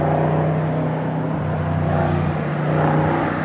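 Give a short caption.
Rally cars driving past one after another at speed, their engines revving up and falling back through gear changes. It comes in several short clips with abrupt cuts between cars.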